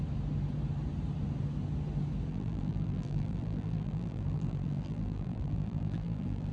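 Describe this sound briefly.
Steady rain falling on a wet outdoor court, with a constant low hum beneath it.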